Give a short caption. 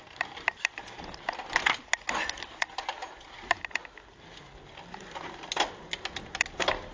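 Mountain bike ridden fast over wooden ramps and plywood track.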